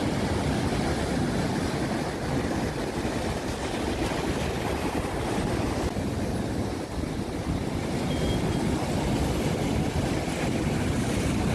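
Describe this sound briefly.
Waves breaking and washing through an inland surf lake, a steady rushing noise, with wind buffeting the microphone.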